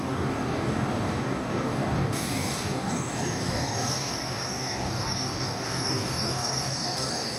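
SNCF regional train running slowly alongside the platform, with a steady low hum. About two seconds in comes a short hiss, then a high-pitched steady brake and wheel squeal as the train slows to stop at the platform.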